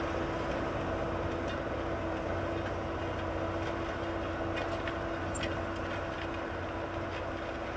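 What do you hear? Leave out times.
Farm tractor engine running steadily under load while pulling a disc harrow through the soil, with scattered clicks and knocks from the discs working the ground.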